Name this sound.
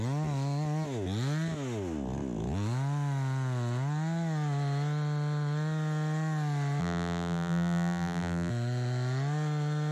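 chainsaw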